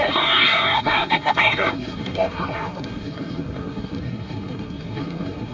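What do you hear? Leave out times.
Steady wind rumbling on the microphone.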